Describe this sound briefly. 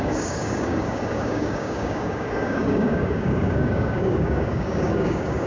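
Steady rolling rumble of a Segway Ninebot Max G2 electric scooter's tyres on the trail, with wind on the microphone.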